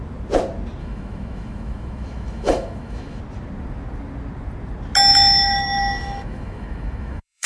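A bell-like ding rings out about five seconds in and fades over about a second, over a steady low background rumble. Two sharp clicks come earlier, and one sharp hit just before the end as the background cuts out.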